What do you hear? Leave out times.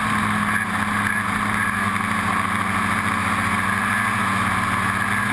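Ski-Doo snowmobile's two-stroke engine running under way, heard from the sled itself. Its revs rise and fall several times as the throttle is worked.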